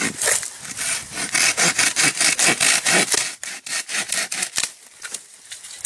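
Fiskars Xtract retractable hand saw cutting through a tree branch with quick, even back-and-forth strokes, the teeth rasping through the wood. The sawing stops about three and a half seconds in, followed by a sharp knock and light handling noise.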